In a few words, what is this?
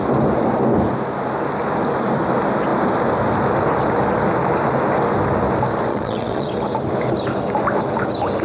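rain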